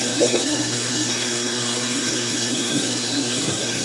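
Steady background hum of an indoor swimming pool hall: a constant droning tone over a faint even hiss, with only a small faint sound about half a second in.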